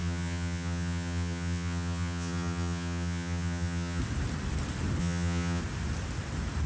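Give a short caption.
Thunderstorm: steady rain with low rumbling thunder under it, swelling a little now and then.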